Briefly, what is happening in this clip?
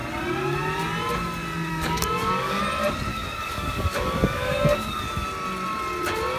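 Robinson R66's Rolls-Royce RR300 turbine being motored on its starter, unlit, for an engine-wash rinse while water is sprayed into it. The starter whine rises in pitch as the engine spools up.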